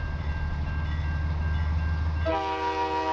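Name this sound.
train horn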